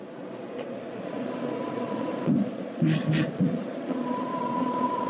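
Aeon Mira 5S laser engraver running its autofocus cycle: a motor whines steadily in two stretches over a steady machine hum, with a sharp click about two and a half seconds in and a few softer knocks just after.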